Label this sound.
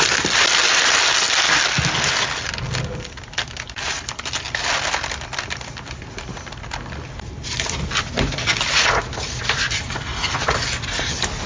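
plastic bag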